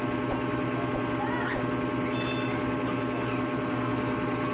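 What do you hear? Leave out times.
Steady electric hum with many layered tones from the small motor of a rotating display turntable.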